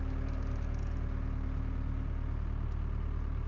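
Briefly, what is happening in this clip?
Case 60XT skid steer's diesel engine running steadily close by while it works its loader bucket.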